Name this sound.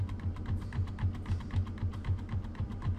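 computer keyboard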